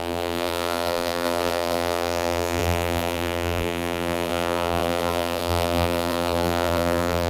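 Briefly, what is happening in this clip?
Ocean waves breaking and washing onto a beach.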